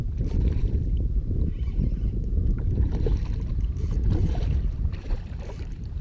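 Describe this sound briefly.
Wind buffeting an action-camera microphone over water sloshing against a kayak hull, with a few brief splashes from a hooked fish thrashing at the surface beside the boat.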